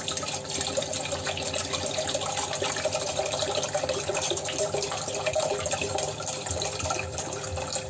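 Vinegar pouring in two streams from upside-down plastic bottles into a stainless steel pot: a steady splashing trickle as the liquid fills the pot.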